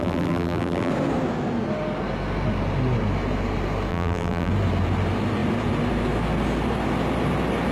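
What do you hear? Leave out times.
Scania P410 truck's diesel engine running under way, heard from inside the cab over steady road noise.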